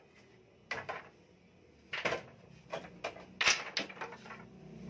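Short wooden clacks as cut strips of scrap lumber are picked up off the floor and knocked against one another. There are about half a dozen clacks, starting about a second in, with the loudest a little past halfway.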